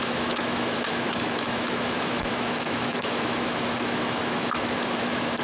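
Budgerigar pecking at seed inside a paper cup: irregular small sharp clicks of its beak, with one louder click about four and a half seconds in, over a faint steady hum.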